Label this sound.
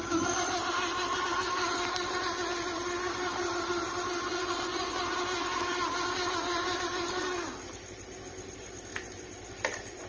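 electric motor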